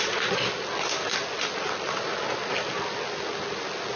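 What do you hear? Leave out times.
Washi tape being handled on a paper planner page: peeled from the roll, torn and pressed down by hand, heard as scattered small crackles and taps at an uneven pace.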